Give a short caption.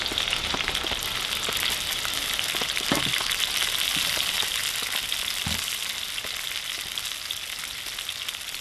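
Food frying in oil in a cast iron skillet over a wood fire: a steady crackling sizzle with a few sharp pops.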